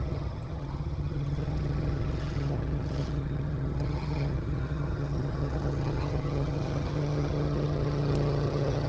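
Yamaha XMAX 250 scooter under way, its engine running steadily beneath a low rumble of wind and road noise. The engine note rises a little in the second half.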